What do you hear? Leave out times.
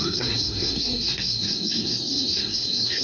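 Crickets chirping in a steady, evenly pulsing chorus, with a few faint clicks.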